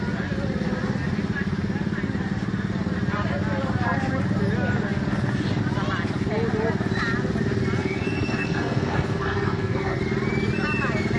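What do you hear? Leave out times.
Busy street-market ambience: a continuous mix of vendors' and shoppers' voices with motorcycles and scooters running past.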